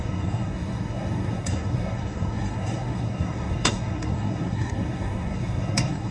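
Metal tongs and a metal ladle clinking against a stainless steel pan of simmering noodles, a few sharp clinks with the loudest about halfway through, over a steady low hum.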